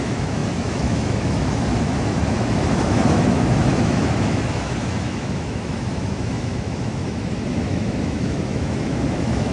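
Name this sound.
ocean surf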